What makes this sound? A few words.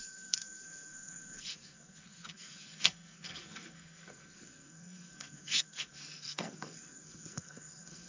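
bamboo poles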